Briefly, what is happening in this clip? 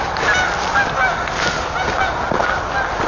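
A flock of geese honking, many short overlapping calls going on throughout, fairly faint. A few soft footsteps are heard on the path.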